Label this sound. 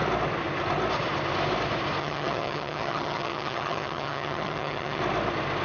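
tractor engine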